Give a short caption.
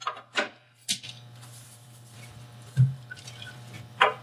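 Plastic snap clips of a Logitech Revue's case clicking and cracking as the shell is pried apart by hand: about six sharp snaps.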